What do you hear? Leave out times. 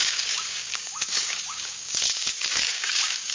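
Dry sticks and twigs rustling, cracking and snapping as they are broken by hand and piled on dry leaves.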